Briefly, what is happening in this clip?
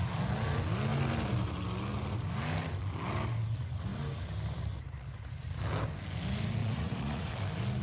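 Several economy-class V8 demolition derby cars' engines running and revving up and down, overlapping one another. There are a few sharp bangs, likely from the cars hitting each other.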